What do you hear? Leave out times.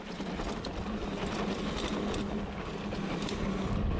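Mountain bike rolling down a dirt flow trail: wind rushing over the microphone and tyres on packed dirt, with a few sharp rattles as the bike hits bumps.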